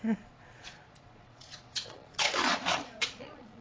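Duct tape being pulled off the roll: a few short tearing rasps, then one longer, loud rip about two seconds in. A voice is heard over it.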